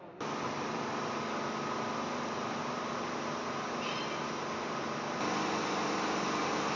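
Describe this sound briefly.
Steady mechanical hum and whir of machinery and ventilation in a large assembly hall.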